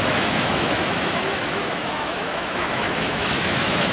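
Steady rushing of water and wind: surf washing over the breakwater and the spray of a water jetpack's downward jets, with wind buffeting the microphone.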